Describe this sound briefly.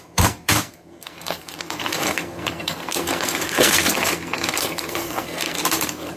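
Glass T8 LED tube being cracked with light taps of a small plastic-faced hammer inside a plastic bag.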